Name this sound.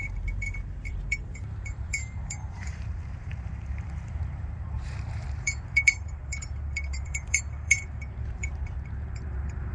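cowbell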